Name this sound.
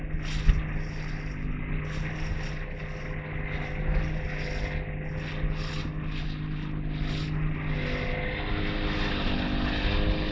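outboard motor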